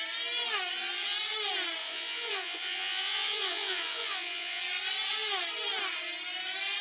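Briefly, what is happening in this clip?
Several F2C team-race control-line model aircraft, each with a small 2.5 cc diesel engine, running flat out as they circle.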